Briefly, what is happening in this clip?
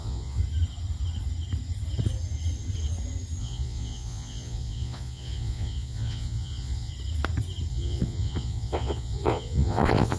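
Night insects chirping steadily in a high, evenly pulsing drone over a low rumble. Several sharp taps cut through it.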